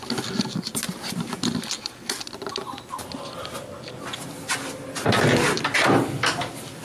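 A hotel bathroom door being opened by its lever handle: small clicks and handling noise, then louder knocks and rattles of the handle and door about five to five and a half seconds in, and another near the end.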